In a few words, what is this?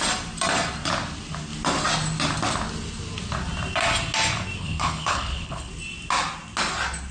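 spoon stirring pan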